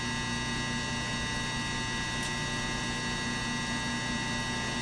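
Steady electrical hum with several faint, unchanging high tones over it: mains hum in the room tone.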